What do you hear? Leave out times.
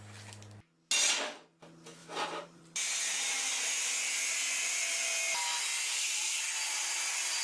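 A hole cutter turning in a machine spindle cuts through a steel bar under coolant, in two stretches with quieter pauses and a few clicks between.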